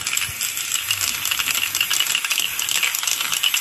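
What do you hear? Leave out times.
Aerosol spray paint cans spraying with a steady hiss, mixed with the rattle of the cans' mixing balls.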